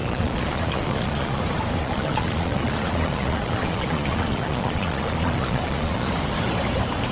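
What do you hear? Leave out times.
A river running over a line of rapids, a steady rushing of water.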